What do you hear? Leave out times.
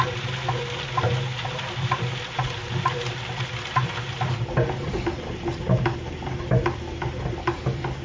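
Maxant stainless steel honey extractor spinning frames of honeycomb.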